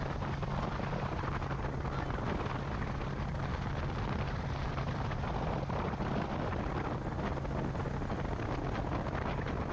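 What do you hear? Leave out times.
Outboard motor of a passenger boat running steadily at speed, a constant low hum, with wind buffeting the microphone and water rushing past the hull.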